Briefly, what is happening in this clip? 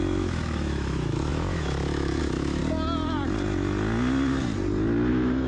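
2022 Gas Gas EX250F dirt bike's four-stroke single-cylinder engine running hard on a trail, its pitch rising and falling as the throttle is worked on and off.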